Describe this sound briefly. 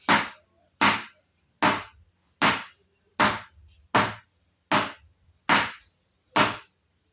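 A hard tennis ball bouncing again and again on the face of a Kashmir willow cricket bat, held flat to show off the bat's sound.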